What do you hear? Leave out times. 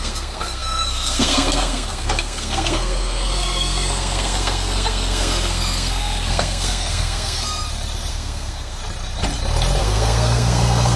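JCB 3DX backhoe loader's diesel engine running while its front bucket digs and lifts soil.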